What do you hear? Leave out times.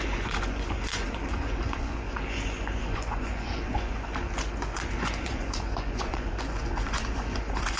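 A pit bull gnawing a dried pig ear: irregular crunching and cracking clicks as the tough chew gives under her teeth.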